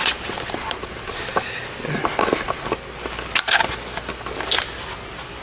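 Footsteps on a bare cement floor: a handful of sharp, unevenly spaced steps.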